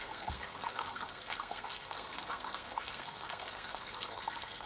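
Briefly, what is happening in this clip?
Water from a garden tap running and splashing into a shallow puddle, a steady trickle with the patter of drops.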